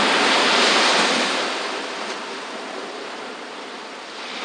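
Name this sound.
ocean surf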